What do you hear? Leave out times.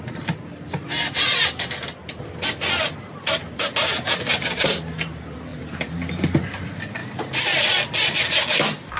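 Workshop handling sounds from a wooden stool being assembled.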